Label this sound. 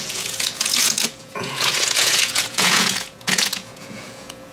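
tape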